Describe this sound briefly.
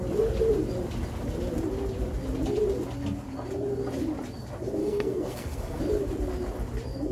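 Alföldi-Körösi tumbler pigeons cooing, many low coos overlapping.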